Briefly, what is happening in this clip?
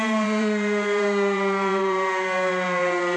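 E57 motor-driven civil defence siren winding down with a steadily falling pitch.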